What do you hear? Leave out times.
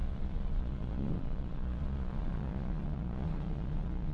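Ford Mustang S650 GT's 5.0-litre V8 accelerating hard. Its pitch climbs and drops back at each upshift several times.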